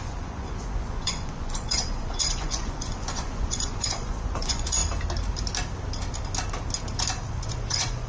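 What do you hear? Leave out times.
Hand-pumped hydraulic engine hoist lifting a concrete-footed fence post: a steady run of light metallic clicks from the pump handle with each stroke.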